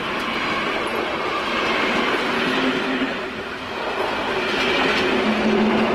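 Passenger coaches rolling past close by, their wheels rumbling on the rails with a few faint clicks. Near the end the train's rear DR class 110 diesel locomotive passes and a steady engine hum grows louder.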